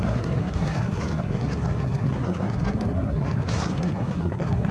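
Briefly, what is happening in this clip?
Steady low rumble of wind buffeting the microphone, mixed with the distant running of a C-17 Globemaster III's four turbofan jet engines as it taxis along the runway.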